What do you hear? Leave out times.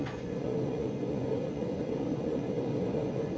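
Steady low rumble of a running propane gas forge.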